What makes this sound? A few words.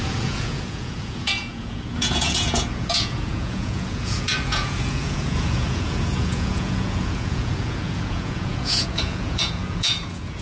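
vehicle; metal clinks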